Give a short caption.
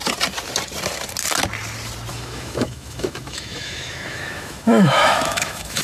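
Scratch-off lottery ticket being scratched: short, irregular scraping strokes across the ticket's coating.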